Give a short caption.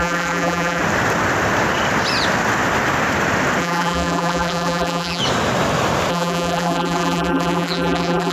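Steady rushing of a fast-flowing river, with a few short high bird chirps now and then.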